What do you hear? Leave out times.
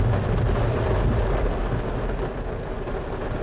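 Heavy rain from a thunderstorm drumming on a stopped car, heard from inside the cabin.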